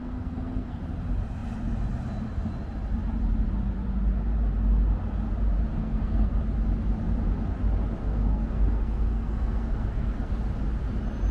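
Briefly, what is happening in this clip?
Street traffic noise: passing motor vehicles with a steady low rumble.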